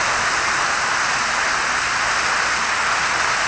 Śródmieście Północne, Warszawa, Pologne - Fontanna Park Swietokrzyski
Fontanna Park Swietokrzyski w Palac Kultury i Nauki, Warszawa
Warsaw, Poland, 20 August 2013, ~11:00